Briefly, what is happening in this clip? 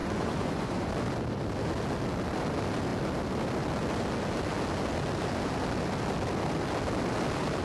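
Steady rush of air past an engineless glider's cockpit in flight, a loud even noise of airflow buffeting the microphone.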